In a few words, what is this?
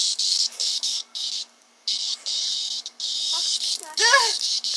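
cicada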